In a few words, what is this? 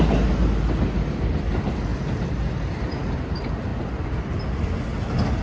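train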